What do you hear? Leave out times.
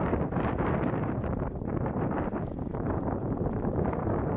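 Wind buffeting the microphone of a bicycle-mounted camera while riding, a loud steady rushing with scattered knocks and rattles from the ride over the street.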